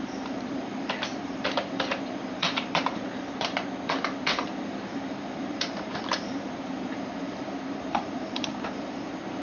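Typing on a computer keyboard: a quick, irregular run of key clicks from about half a second in, then a few scattered clicks later, over a steady low hum.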